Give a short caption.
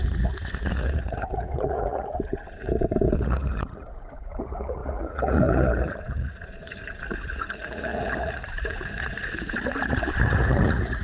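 Underwater camera audio.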